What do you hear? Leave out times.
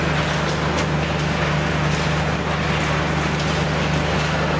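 Scrap metal recycling line running.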